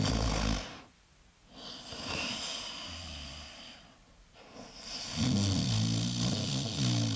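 A person snoring: two long, low snores about five seconds apart, with a quieter, softer breath between them.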